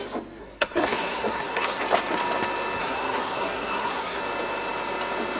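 An office machine's document feeder: a few light clicks, then a sharp clunk about half a second in as the mechanism starts. It then runs steadily with a constant hum of several tones as it draws in a sheet of newspaper clippings.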